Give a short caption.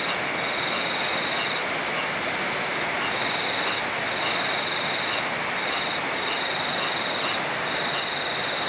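Heavy rain and a rushing river: a steady, even rushing noise with no breaks.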